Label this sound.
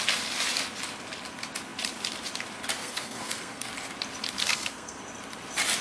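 paper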